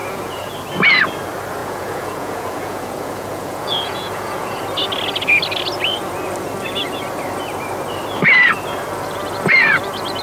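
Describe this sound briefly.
Griffon vulture chick begging at the nest: a few short cries that bend in pitch.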